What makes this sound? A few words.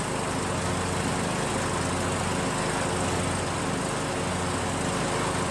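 lawn tractor engine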